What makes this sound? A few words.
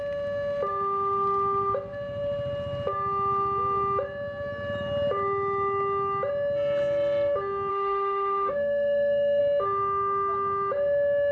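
crossing alarm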